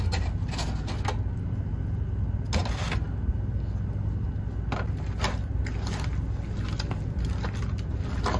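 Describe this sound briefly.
Smoked pork butt being pulled apart by gloved hands in an aluminium foil wrap: foil crinkling and tender meat tearing, heard as scattered crackles and soft clicks. A steady low rumble runs underneath.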